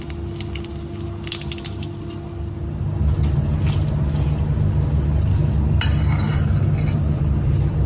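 Cooked Indomie instant noodles being stirred and mixed with seasoning in a pan: soft wet squishing, with sharp clinks of the utensil against the pan about one and a half seconds in and again about six seconds in. A low rumble grows louder about three seconds in.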